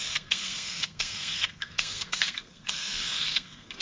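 Aerosol can of Dupli-Color vinyl and fabric spray paint hissing faintly in a series of short bursts, about two a second, as paint is lightly fogged on.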